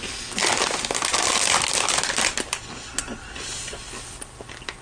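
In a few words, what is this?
snack bag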